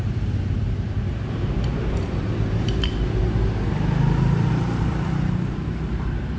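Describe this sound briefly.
A steady low motor hum, like an engine running.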